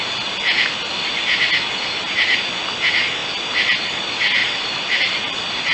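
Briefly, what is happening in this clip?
Night insect chorus.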